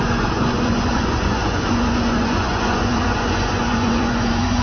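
New Holland FX38 self-propelled forage harvester running as it cuts and chops standing corn for silage: a loud, steady machine drone with a continuous humming tone.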